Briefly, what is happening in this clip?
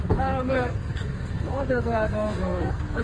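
Men's voices talking in short phrases over a steady low hum from a Ford Ranger pickup idling.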